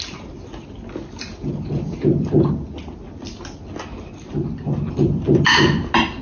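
Eating sounds: chewing and mouth noises while a meal is eaten by hand, with scattered small clicks. Two short, loud, noisy bursts come near the end.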